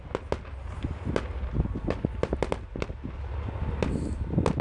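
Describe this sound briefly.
Fireworks display.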